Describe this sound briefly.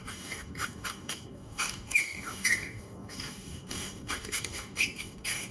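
Plastic LED bulb parts twisted and worked in the hands.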